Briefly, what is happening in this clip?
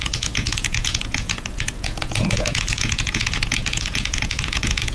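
Fast, continuous typing on a Ginkgo65 Pro custom mechanical keyboard with lubed Dang Keebs Cookies + Cream tactile switches, PBT keycaps and silicone-poron gaskets, broken by a few short pauses. It sounds a little muted because there is little room under the PCB for the sound to build up.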